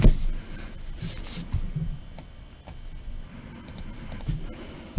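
A few faint, scattered clicks and light knocks against quiet room tone.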